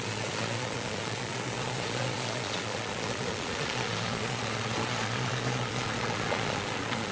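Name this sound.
jet ski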